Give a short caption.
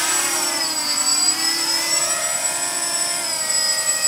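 Walkera Furious 320 quadcopter's brushless motors and propellers whining in flight, a stack of tones sliding up and down in pitch as it manoeuvres.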